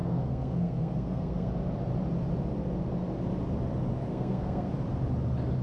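Steady low rumble of motor traffic on the bridge overhead, with a constant engine drone running through it.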